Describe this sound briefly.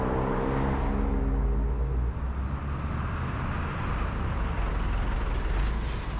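City street traffic heard from a moving car: a steady low rumble of road and engine noise.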